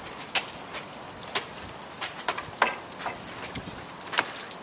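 Footsteps climbing wooden stair treads: a string of irregular hollow knocks, a few each second.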